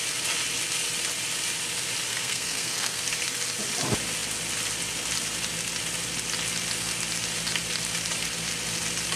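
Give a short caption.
Two New York strip steaks sizzling steadily as they sear in a hot cast-iron skillet, with a few light clicks as tongs turn them in the pan.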